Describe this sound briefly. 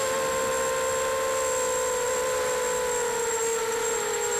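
Electric motors and propellers of an FPV model aircraft, heard close from its onboard camera.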